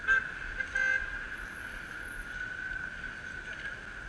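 Two short car horn toots in city street traffic, the first near the start and a slightly longer one about a second in, over a steady traffic hum.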